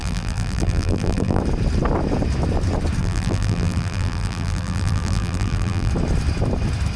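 Engines of off-road race vehicles idling in a queue, a steady low rumble with a few brief rises in the middle and near the end.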